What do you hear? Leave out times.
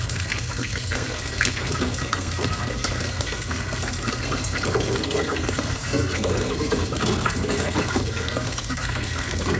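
Water spraying from an open pipe fitting under mains pressure, a steady hiss.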